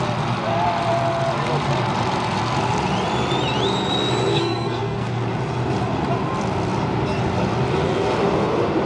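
Several demolition derby cars' engines running together, a dense steady engine din. About halfway through, a high whistle-like tone sounds for a second or two.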